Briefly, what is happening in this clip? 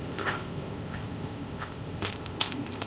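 Oven-baked cornstarch chunks crunching and crumbling between fingers over foil: a scatter of soft, crackly crunches.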